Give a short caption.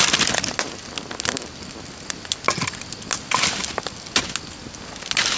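Wood campfire crackling.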